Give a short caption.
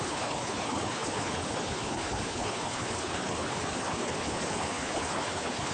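Shallow river rapids, water rushing steadily over a low rock ledge and boulders: a constant, unbroken rush.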